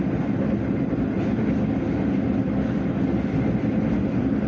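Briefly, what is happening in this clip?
Steady rumble and rail noise of a passenger train running along the track, heard from inside the coach by the window, with a few faint clicks of the wheels over the rails.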